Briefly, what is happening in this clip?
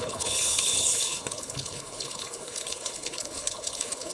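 Scuba regulator breathing heard underwater.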